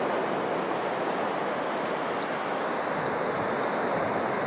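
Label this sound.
ocean waves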